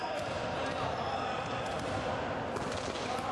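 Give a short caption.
Basketball bouncing on a hardwood gym floor, with indistinct players' voices echoing through the hall.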